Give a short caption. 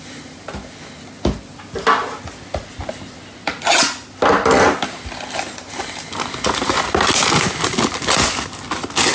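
A Panini Mosaic football blaster box being torn open and its wrapping crinkled. A few sharp knocks of the box being handled come first.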